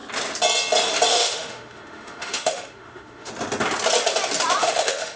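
Ice cubes from a refrigerator's door ice dispenser clattering into a stainless steel bowl, in two runs of about a second and a half each, the metal bowl ringing under them.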